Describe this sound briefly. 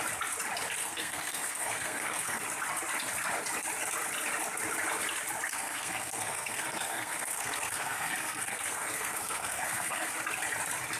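Heavy rain on a tin roof: a dense, steady patter of drops with runoff pouring off the roof edge in a stream.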